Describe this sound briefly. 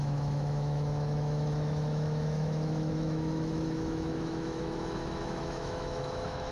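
Outboard motor driving a bass boat at speed, running steadily with a whine whose pitch climbs in a few steps.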